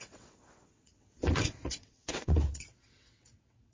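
Two loud bursts of rustling and knocking about a second apart, with a few faint clicks around them: the phone being handled and moved about.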